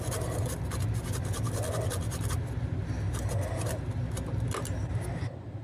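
A garlic clove being grated on the fine side of a stainless-steel box grater: quick repeated scraping strokes of garlic over the metal teeth. A sharp tap comes near the end, and the strokes stop shortly after.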